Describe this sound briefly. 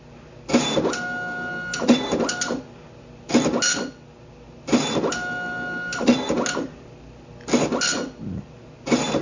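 Apple ImageWriter II dot-matrix printer printing a graphic. The print head makes repeated passes, each a loud buzz with a steady whine that starts with a sharp click.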